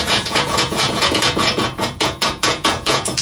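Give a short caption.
Metal end cover of a bench lathe being worked loose by hand: the panel scrapes and rattles against the machine body, with many small sharp clicks.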